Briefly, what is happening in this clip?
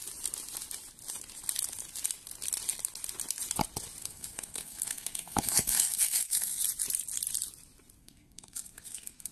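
Foil-lined plastic biscuit wrapper crinkling and tearing as it is handled and opened.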